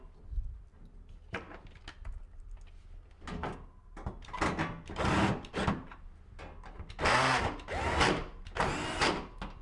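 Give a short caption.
Cordless drill fitted with a quarter-inch nut-driver bit, run in about a dozen short whirring bursts to drive the screws of a refrigerator's sheet-metal back access panel, with light metallic clinks from the panel.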